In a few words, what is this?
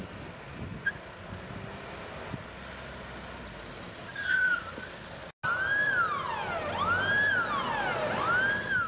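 siren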